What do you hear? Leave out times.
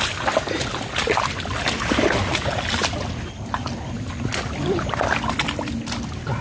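Wet mud squelching and splashing as hands and bare feet work through shallow, watery mud.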